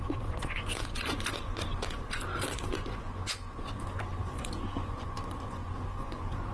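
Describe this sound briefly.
Close-miked crunching and chewing of a small crab in chili sauce, shell and all.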